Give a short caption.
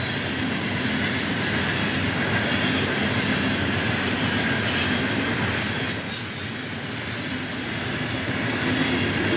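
Loaded coal hopper cars rolling past on steel rails: a steady rumble of wheels on track with rhythmic clicking over rail joints, and brief high wheel squeals several times.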